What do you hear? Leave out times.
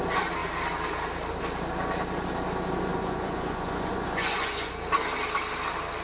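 Forage chopper (grass chopping machine) running steadily under its engine.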